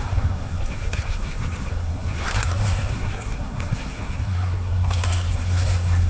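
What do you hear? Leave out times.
A spinning reel being cranked as a bass is reeled in, its handle and rotor whirring on and off over a steady low rumble.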